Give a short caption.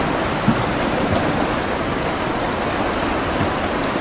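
Tsunami floodwater rushing steadily, a dense even wash of water noise without a break.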